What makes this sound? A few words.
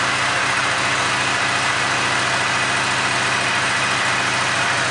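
motorcycle engine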